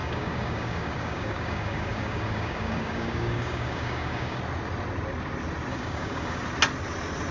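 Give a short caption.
Steady low rumble of a heavy truck engine running amid road traffic.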